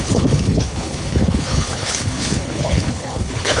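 Outdoor wind buffeting the microphone as an irregular low rumble, with faint voices in the background and a man's voice starting at the very end.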